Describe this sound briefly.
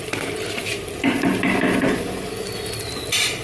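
Soaked basmati rice poured from a plastic colander into a pot of frying chicken masala, over a steady sizzle.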